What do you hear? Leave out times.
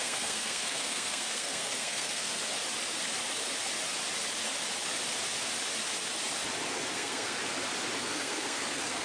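Water from a small waterfall rushing steadily over rocks, with slight shifts in its tone a couple of times.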